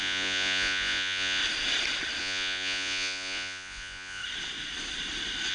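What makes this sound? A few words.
skiing on snow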